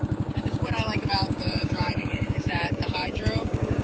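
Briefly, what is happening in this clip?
John Deere Sabre riding mower's 16 hp Briggs & Stratton Vanguard V-twin engine running steadily.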